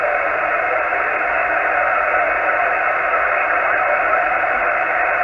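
Yaesu FT-847 transceiver's receiver giving a steady hiss of band noise and static on the 40-metre band, with no station transmitting.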